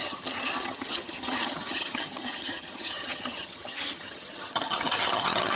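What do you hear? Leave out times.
Plastic wheels of a toy shopping trolley rolling and rattling over paving slabs, with many small clicks and knocks as it is pushed along, louder in two long stretches.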